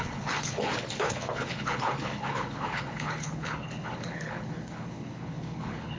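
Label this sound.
dog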